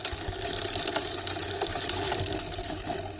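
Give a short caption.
Bicycle being ridden along a rough path.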